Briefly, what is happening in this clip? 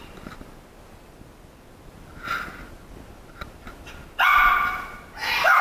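A dog barking.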